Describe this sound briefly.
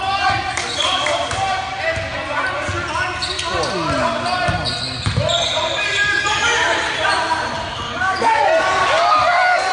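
Basketball bouncing on a hardwood gym floor during play, with indistinct chatter from spectators and players echoing around the gym.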